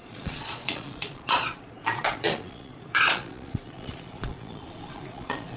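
Stainless steel kitchenware clinking and knocking as it is handled: a handful of short, separate clinks spread through, the sharpest about one and a half and three seconds in.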